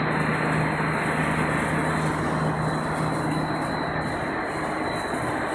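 Dog food production line machinery running steadily: a continuous mechanical drone with a low hum and a thin, steady high whine.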